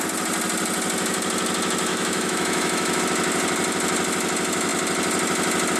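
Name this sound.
diesel engine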